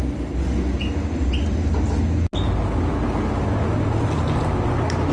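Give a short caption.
Steady low rumble of road traffic and street ambience.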